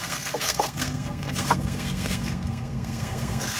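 Dry fallen leaves rustling and crunching as a puppy scampers and tussles with a plush toy in them, with a few sharp crackles. A steady low engine hum joins about half a second in and fades near the end.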